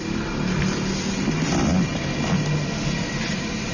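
Low steady hum of a vehicle running in the background, with a few faint small noises.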